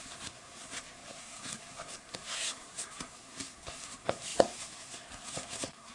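Hands working a soft risen yeast dough on a floured wooden board, pressing and rolling it into a log: faint soft handling noises with scattered light taps, the loudest about four seconds in.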